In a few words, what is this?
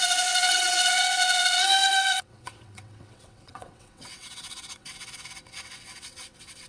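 orbital sander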